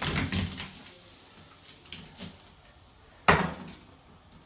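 Champagne bottle being disgorged over a bathtub: the hiss and spray of gas and foam rushing from the neck after the sediment plug is pulled dies away in the first second. A few small clicks follow, then about three and a half seconds in one sharp knock with a brief ring.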